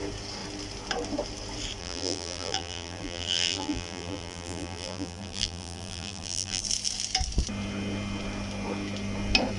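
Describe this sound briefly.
Dosa sizzling on a hot iron tawa, with scattered clicks and scrapes of a metal spatula against the pan as the dosa is folded.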